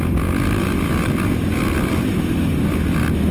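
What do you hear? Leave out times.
Race quad (ATV) engine at racing speed, heard on board, its revs rising and falling as it is ridden hard along a dirt motocross track.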